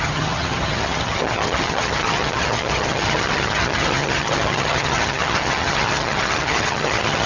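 Steady hiss of water, with a quick run of sharp ticks starting about one and a half seconds in and lasting about three seconds.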